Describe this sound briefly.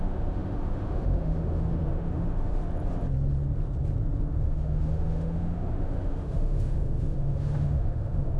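Maserati car engine running hard under acceleration on track. Its pitch climbs in several successive runs, as when pulling up through the gears.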